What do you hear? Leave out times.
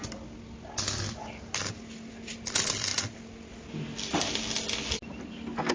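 Stick arc welding on rusted sheet steel: a string of short crackling, hissing bursts of uneven length as the electrode arc is struck and broken again and again, over a steady low hum.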